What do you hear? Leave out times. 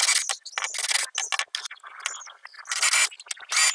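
A cordless drill drives a hole saw through wooden boards, its teeth making a rough, high scraping as they cut. The cutting starts and stops several times.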